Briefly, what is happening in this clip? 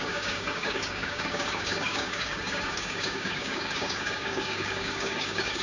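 Milky liquid poured slowly from a plastic jug through a cloth-lined strainer into a pot in a steel sink: a faint, steady trickle of liquid.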